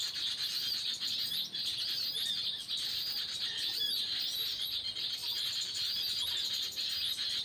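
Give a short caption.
Continuous dense twittering and rapid high chirps of small birds, a bird-call recording played from an MP3 player as a lure for bird trapping.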